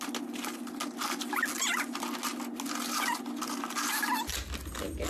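Protective wrapping rustling and crinkling in irregular bursts as it is pulled off a new handbag. A brief high-pitched wavering squeak comes about one and a half seconds in.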